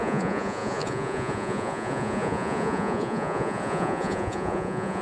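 Jet engines of an Airbus A380 passing overhead: a loud, steady drone of jet noise.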